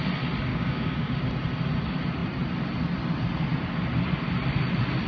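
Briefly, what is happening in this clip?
Distant aircraft engines running, a steady, unbroken rumble with a faint hiss above it.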